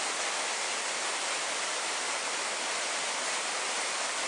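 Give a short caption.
Waterfall cascading down tiers of rock: a steady, even rush of falling water.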